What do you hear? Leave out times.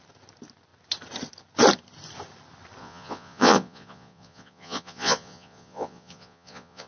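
Straw bedding crunching and crackling in scattered short crackles as a newborn goat kid is handled and cleaned in it.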